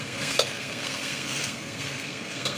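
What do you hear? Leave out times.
Native spinach stir-frying in a wok: a steady sizzle, with a metal spatula scraping and clinking against the pan again and again as the greens are tossed.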